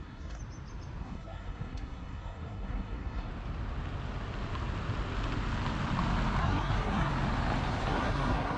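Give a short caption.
Street traffic with a motor vehicle passing close by.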